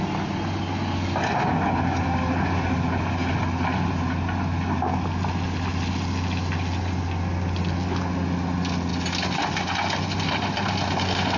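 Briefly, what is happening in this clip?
Komatsu PC210 excavator's diesel engine running steadily, with gravel from its bucket pouring and clattering into the steel bed of a dump truck in several loud bursts.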